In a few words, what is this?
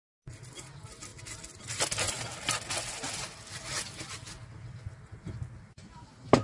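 cling film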